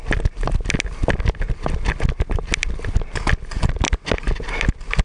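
Footsteps on grass with gear jostling, heard through a head-mounted camera as irregular clicks and knocks a few times a second. Wind buffets the microphone with a steady low rumble.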